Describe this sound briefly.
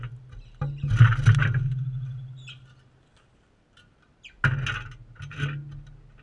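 A flock of galahs feeding right up against the microphone: harsh screeching chatter mixed with close pecking, scratching and scuffling.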